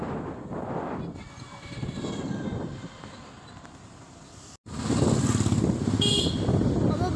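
Road noise from riding on a motorbike through town traffic: engine and wind rumble on the phone's microphone, broken by a brief dropout about four and a half seconds in, after which the rumble is louder. A short high horn toot sounds shortly after the dropout.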